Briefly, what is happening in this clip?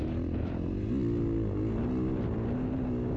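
KTM 450 single-cylinder four-stroke dirt bike engine running hard, its note rising and falling as the throttle works through the dunes.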